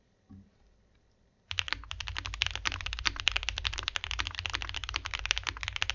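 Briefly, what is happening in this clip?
Fast, continuous typing on a Space80 Apollo mechanical keyboard with C3 Banana Splits linear switches lubed with Krytox 205g0, in a polycarbonate plate with foam inside and GMK keycaps.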